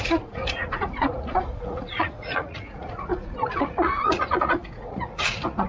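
Rhode Island Red hens clucking in short, irregular calls while they peck at feed, with frequent sharp taps of beaks on the gravelly ground.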